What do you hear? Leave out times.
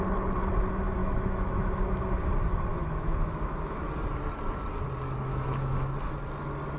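Riding noise from a Lyric Graffiti e-bike under way: wind rushing over the microphone with road noise, and a low hum that drops in pitch a few times.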